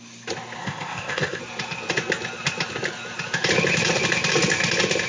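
KitchenAid stand mixer running, its beater working through stiff cookie dough with a rapid clattering rattle. It starts about half a second in and gets louder about three and a half seconds in.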